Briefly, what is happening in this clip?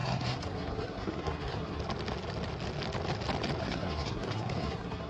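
Wind rushing over the microphone and tyre noise on the road from a moving Unagi electric scooter, a steady rough noise, with a couple of brief knocks from bumps along the way.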